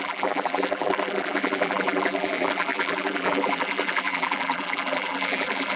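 Helicopter flying over the fire, its rotor giving a rapid, even chopping beat.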